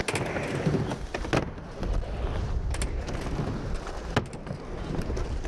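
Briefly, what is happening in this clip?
Skateboards rolling across a skatepark ramp and flat ground, with several sharp clacks of boards popping and landing.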